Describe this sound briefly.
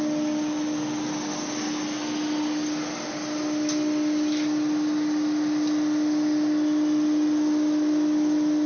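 A twin-bag workshop dust collector running, its hose sucking sawdust off a CNC-carved wooden panel: a steady hum with a constant hiss of rushing air.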